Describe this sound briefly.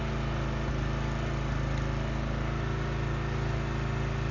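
Huskee gas log splitter's small engine running steadily as rounds are split.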